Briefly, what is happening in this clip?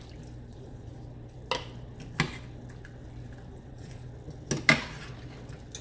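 Metal spoon stirring a chunky stew in a stainless steel pot, with scattered clinks and screeching scrapes of metal against the pot.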